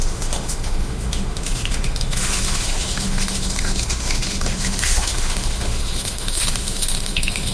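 Peeled boiled eggs frying in shallow hot oil in a kadai on high flame: a steady sizzle with many small pops and crackles of spattering oil, the crackling growing busier in the second half.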